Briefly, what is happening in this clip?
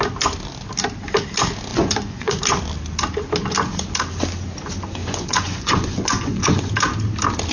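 Trolley jack being pumped to lift a car.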